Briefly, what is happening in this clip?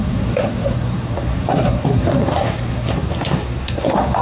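Great Dane puppy chewing pieces of raw carrot: faint, irregular short clicks of teeth biting into the carrot.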